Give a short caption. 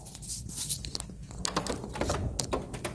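Scattered light clicks and taps, irregular and fairly quiet, as a lever-handled door is opened and someone steps in onto a hardwood floor.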